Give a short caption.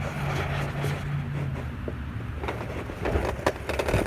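Scooter wheels rolling over pavement.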